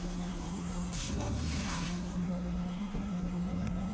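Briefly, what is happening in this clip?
Long Island Rail Road M7 railcar toilet flushing.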